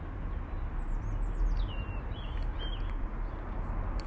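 A small songbird calling: a quick run of descending chirps about a second in, then a few short wavering notes, over a steady low rumble.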